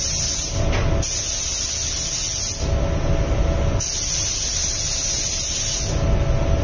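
Gravity-feed paint spray gun hissing in trigger pulls as silver basecoat is sprayed: the hiss breaks briefly about a second in, stops for about a second near the middle, and cuts off about 6 seconds in. A faint steady hum lies beneath it.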